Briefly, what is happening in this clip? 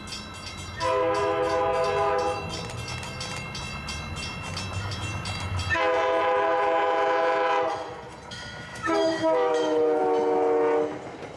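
A diesel passenger train approaches and passes, its engine rumble growing louder. The locomotive horn sounds the grade-crossing signal: two long blasts, a short one and a long one.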